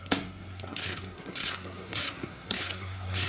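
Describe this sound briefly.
Hand tools working on a Fiat Fire 1.0 engine: a ratchet wrench clicking and metal tools knocking as bolts are fitted and tightened.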